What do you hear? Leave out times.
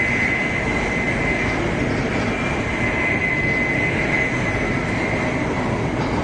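Joetsu Shinkansen train running at speed on an elevated viaduct, heard inside the passenger cabin: a loud, steady rumble and rush with a steady high whine and a few faint clicks.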